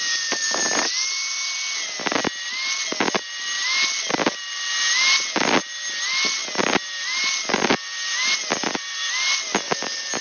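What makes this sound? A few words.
angle grinder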